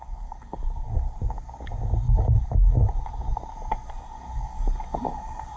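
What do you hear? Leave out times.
Underwater microphone sound.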